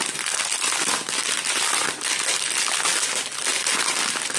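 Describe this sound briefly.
Strip of small plastic zip bags of diamond painting drills crinkling as it is unfolded and turned over in the hands: a dense, irregular crackle with no let-up.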